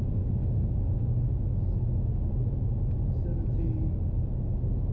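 Steady in-cabin rumble of a car driving on the highway: engine and tyre noise heard from inside the car, deep and even throughout.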